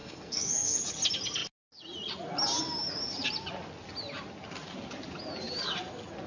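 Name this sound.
animal calls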